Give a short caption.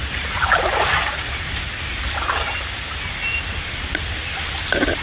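Water sloshing and splashing around a person's legs as he wades into a shallow river, over a steady low rumble.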